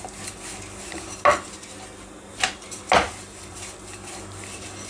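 Wooden rolling pin rolling out paratha dough on a wooden board, with three sharp wooden knocks about one and a half, two and a half and three seconds in, the last the loudest.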